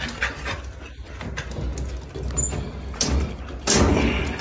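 Knocks and rattles of a wire dog crate with a plastic slatted floor as an American Bully climbs in and moves about, the loudest clatter about four seconds in.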